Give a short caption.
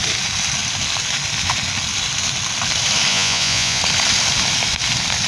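Curimba fish steaks frying in a little lard in a wide pan over an open wood fire.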